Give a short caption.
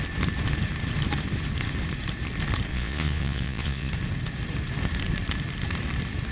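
A 2001 Kawasaki ZX-6R's inline-four engine running at a steady cruise, heavily mixed with wind rushing over the microphone.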